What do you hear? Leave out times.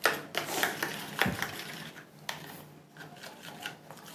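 A steel spoon stirring a wet spice paste in a plastic bowl, with quick, irregular clicks and scrapes against the bowl's sides.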